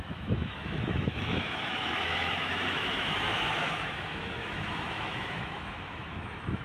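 Single-deck bus driving past, its engine and tyre noise swelling about one and a half seconds in and fading slowly as it pulls away. Gusts of wind rumble on the microphone at the start.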